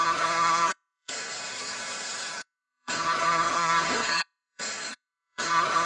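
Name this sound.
hair clippers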